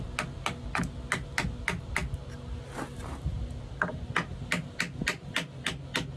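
Hammer tapping an ebony wedge down into the slot in the top of an ash axe handle, driving it in to spread the wood and lock the head on. Two quick runs of light strikes, about three to four a second, with a short pause between them.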